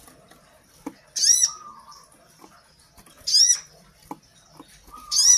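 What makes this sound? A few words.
leafbird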